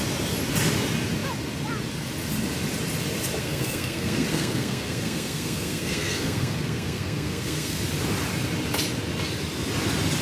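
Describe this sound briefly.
Double-stack intermodal freight train rolling past at close range: a steady rumble of steel wheels on rail with occasional sharp clicks and clanks.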